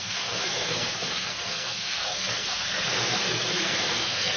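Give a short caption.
Handheld shower head spraying a steady stream of water onto a dog standing in a bathtub, rinsing the shampoo lather out of her coat.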